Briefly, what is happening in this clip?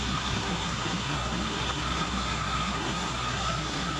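Diesel railcar train idling at a station platform: a steady low engine drone with a thin, constant whine above it.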